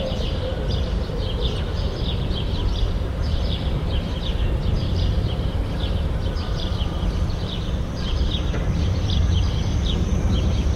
Bruno-Apitz-Straße, Berlin, Deutschland - within residential block
within a residental building block, sounds echoing between the walls, early evening ambience
(Sony PCM D50, DPA4060)